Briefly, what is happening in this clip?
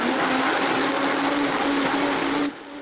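High-speed countertop blender running, puréeing a thick sunflower-seed dressing. It starts loud.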